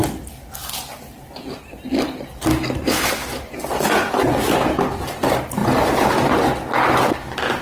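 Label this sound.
paper packaging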